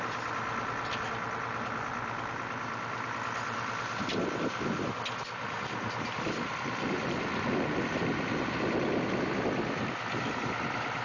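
Diesel engine of a Fendt tool-carrier tractor running steadily while it drives a tractor-mounted vegetable transplanter through the field. It grows louder and fuller from about four seconds in, as the machine comes close.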